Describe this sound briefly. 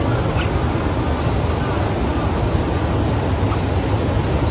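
Steady low outdoor background rumble.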